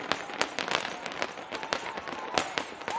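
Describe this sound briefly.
A large aerial fireworks display exploding in rapid, irregular succession: a dense run of bangs and crackling pops.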